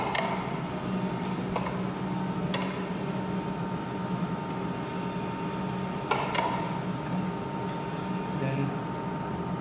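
Paper wipe rubbing and being handled around a flywheel meat slicer's blade and guard, with a few light knocks and clicks against the metal, about half a second, two and a half and six and a half seconds in, over a steady background hum.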